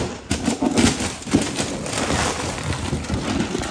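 Gift wrapping paper and tissue paper being torn and crumpled as a present is unwrapped, with a few sharp rips in the first second and a half, then softer rustling.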